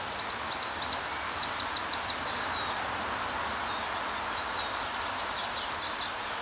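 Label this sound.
bird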